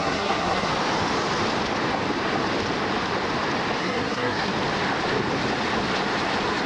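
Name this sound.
car interior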